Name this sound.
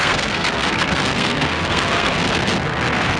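wind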